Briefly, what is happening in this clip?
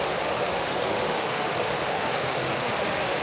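An automatic carton folder-gluer running steadily: a loud, even rushing noise with no breaks.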